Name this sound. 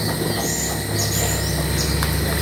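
bird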